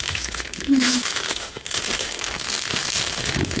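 Foil wrapper of a Panini football card pack crinkling as it is peeled open at its crimped end, a dense run of crackles that grows busier after about a second.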